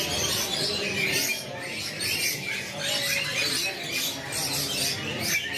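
Many caged canaries and finches chirping and twittering at once: a dense, overlapping chatter of short high calls with no pause.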